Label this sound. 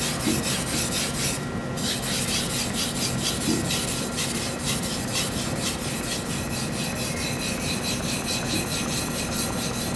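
knife sharpening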